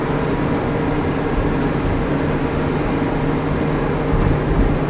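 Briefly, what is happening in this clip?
Truck engine running steadily under way with road and wind noise, heard from on board the moving truck climbing a mountain road.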